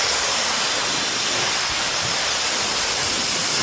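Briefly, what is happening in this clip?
Gas venting from a composite gas cylinder's smart valve through a release clamp, a strong, steady hiss that does not let up. The steady rush shows that this cylinder, filled through the dedicated filling head, holds plenty of gas.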